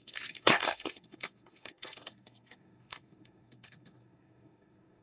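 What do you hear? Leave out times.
A trading-card pack wrapper torn open and crinkled by hand.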